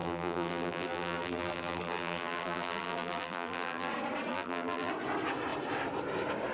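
A Kawasaki T-4 jet trainer's twin turbofan engines during a low display pass: a steady, loud jet noise that holds throughout.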